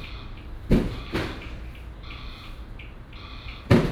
維軒門市, Fangliao Township - Truck unloading
Night outside the convenience store, Late night street, Traffic sound, Truck unloading, Game Machine Noise, Dog
Binaural recordings, Sony PCM D100+ Soundman OKM II